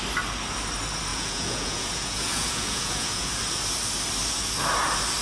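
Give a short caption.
Vertical flat-glass washing machine running: a steady hiss.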